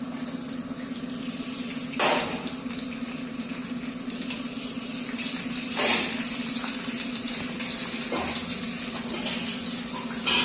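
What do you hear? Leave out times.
Oil sizzling steadily in an iron kadai as nuts fry.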